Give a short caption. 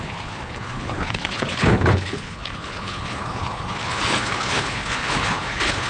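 Plastic shrink wrap crinkling and tearing as it is pulled off a pallet of bottled smoothies.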